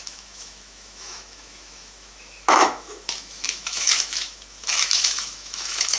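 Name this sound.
egg cracking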